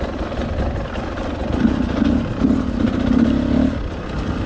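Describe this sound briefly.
Beta 300 RR two-stroke enduro motorcycle ridden off-road.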